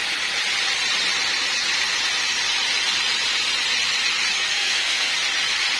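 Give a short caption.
Sawmill saw cutting through a large teak log: a steady, even rushing noise with no breaks, strongest in the upper range.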